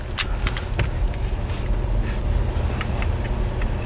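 A few faint clicks from a Glock 42 pistol being handled, its slide being worked by hand, over a low steady hum.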